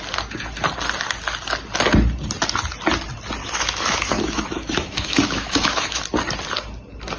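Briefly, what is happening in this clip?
Plastic bubble mailer being handled and torn open.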